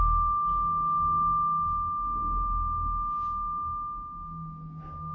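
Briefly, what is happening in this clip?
A sustained pure tone, like a sine wave, holding one pitch and creeping slowly higher, over a low wavering drone, with a few faint clicks.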